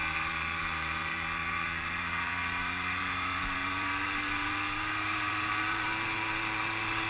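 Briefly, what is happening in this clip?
Ski-Doo Tundra snowmobile engine running as it rides through powder.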